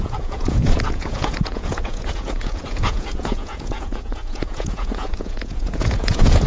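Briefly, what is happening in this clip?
Search-and-rescue dog panting while it moves and searches, picked up close by a microphone worn on the dog. Under this runs a steady low rumble, with irregular knocks and rustles of the wearable.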